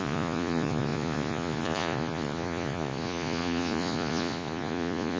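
The iron hatchet head knocks once against the plastic jar as it goes in, then water is poured from a plastic bottle into the jar onto it, over a steady low hum.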